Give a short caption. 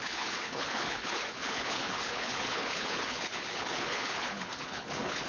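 Continuous rustling and crinkling of a large picnic blanket being unfolded and shaken out by hand; its soft top and tarp-like backing rub and crackle unevenly.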